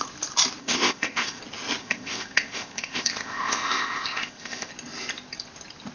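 A crispy chocolate-coated peanut wafer bar crunching, in quick irregular small clicks and crackles.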